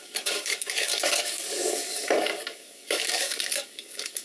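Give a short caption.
Plastic bags crinkling and cardboard rustling as a small accessory box is opened and bagged cables and a power adapter are lifted out and handled.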